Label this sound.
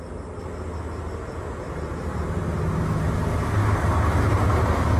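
engine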